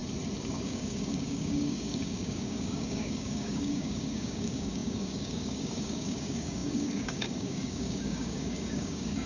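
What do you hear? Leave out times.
Slices of raw pork belly sizzling on a tabletop barbecue grill's slotted metal plate.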